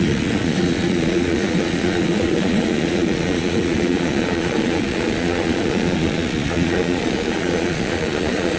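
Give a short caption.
Hair dryer blowing steadily on a small dog's fur: an even, loud rushing of air with a faint high motor whine.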